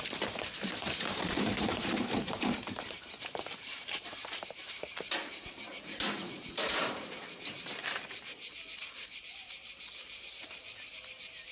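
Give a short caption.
Crickets chirping steadily in a high band.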